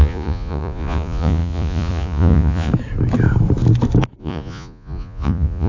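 Irregular knocking, clicking and rustling of things being handled close by. About four seconds in, the sound drops suddenly and goes muffled for about a second.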